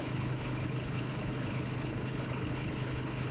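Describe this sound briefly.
Pressure washer motor running steadily, with the hiss of its water spray as the soap is rinsed off a car.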